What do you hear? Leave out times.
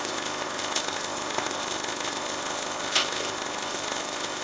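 Two film projectors running with a steady mechanical whir and fast, even flutter, with a handful of sharp clicks scattered through.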